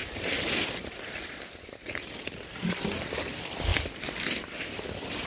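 Footsteps through dense wet undergrowth, with leaves and branches swishing and rustling against the walker in irregular bursts and a few small twig snaps.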